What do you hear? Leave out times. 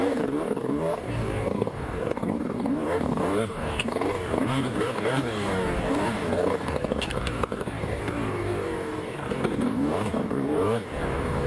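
2001 Honda CR250's single-cylinder two-stroke engine, fitted with a Steahly 10 oz flywheel weight, revving up and down again and again as the bike is ridden along a tight woods trail.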